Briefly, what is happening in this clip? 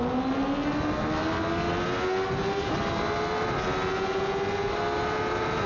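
Honda CBR1000RR Fireblade's inline-four engine heard from onboard at speed, with wind noise: the revs fall and rise several times with throttle and gear changes, ease off and hold steady.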